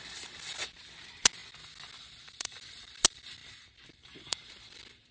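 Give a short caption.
Paper towel crinkling as it is handled and wiped along the rim of a silicone mold to soak up spilled resin.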